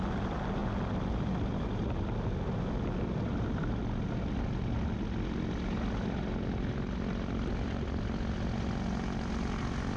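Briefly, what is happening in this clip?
Weight-shift trike's engine and pusher propeller running steadily under heavy wind rush.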